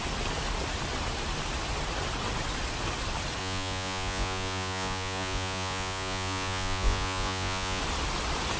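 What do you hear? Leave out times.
Steady rain falling, an even hiss without rises and falls.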